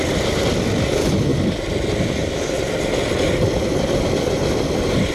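Small dirt bike running at speed on pavement, its engine noise mixed with heavy, steady wind rush on the microphone.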